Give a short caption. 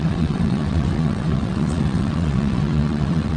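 Steady low rumble of outdoor background noise.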